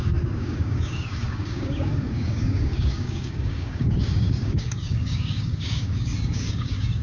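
Small birds chirping now and then over a low steady background, with dull low sloshing and thumps from a person wading through pond water at the start and again about four seconds in.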